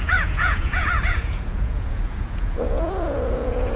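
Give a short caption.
Crows cawing in long runs of quick, harsh calls over a low, steady rumble of park background noise.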